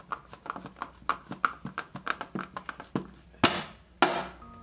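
Wet slapping of raw meat: a rapid, slightly uneven run of smacks about six a second, then two louder, sharper slaps about half a second apart near the end.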